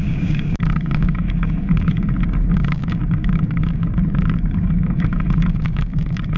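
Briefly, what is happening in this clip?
Wind buffeting the microphone of an action camera riding on a moving bicycle in the rain.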